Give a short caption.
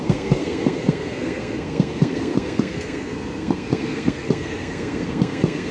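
Indian Railways passenger coaches passing close at speed, their wheels clattering in a steady rhythm over the rail joints.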